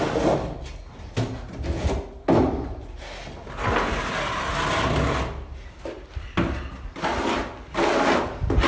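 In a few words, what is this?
trowel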